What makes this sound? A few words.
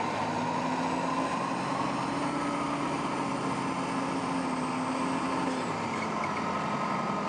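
bus engine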